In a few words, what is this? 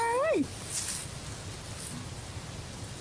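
woman's voice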